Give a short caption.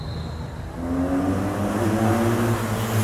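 Police escort motorcycle passing close by.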